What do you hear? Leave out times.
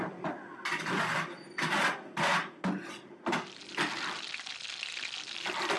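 A run of quick shakes of salt pouring from a shaker.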